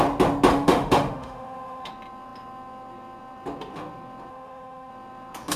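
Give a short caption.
MIG welder arc crackling as a sheet-steel patch panel is stitch-welded.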